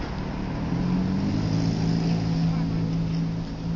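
A motor vehicle engine running steadily at a street intersection, growing louder about a second in and easing off near the end, over the hiss of traffic and wind.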